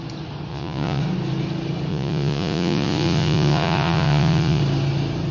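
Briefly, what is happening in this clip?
A motor vehicle passing by.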